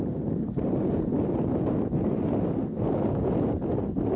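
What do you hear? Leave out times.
Wind blowing across the camera microphone.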